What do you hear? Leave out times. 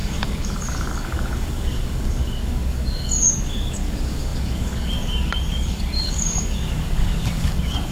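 Several wild birds singing at dawn: short high chirps and whistles scattered throughout.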